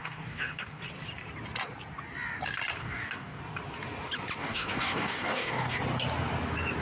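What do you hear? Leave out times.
Scattered sharp clicks, knocks and rustling from live chickens being handled in a bamboo basket, over a steady low engine hum from traffic.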